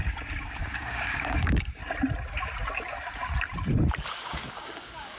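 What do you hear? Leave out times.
Underwater sound picked up by a phone microphone submerged in a swimming pool.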